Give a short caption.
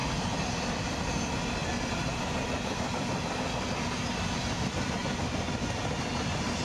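Freight train of covered hopper cars rolling past: a steady, loud, unbroken noise of steel wheels running on the rails.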